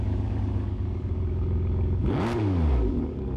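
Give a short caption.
Ferrari 599 GTB's V12 engine through its original factory exhaust.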